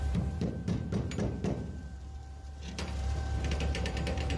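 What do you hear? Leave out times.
Soybeans pouring out of a hopper trailer's gate into a grated grain pit: a steady hiss of falling grain over a low machinery hum.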